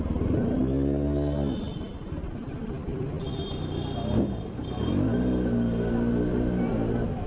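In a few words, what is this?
motorcycle engine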